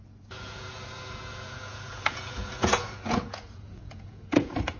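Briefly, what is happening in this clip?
Plastic clicks and knocks from the lid and parts of a Makita DCM501Z cordless coffee maker as they are opened and handled.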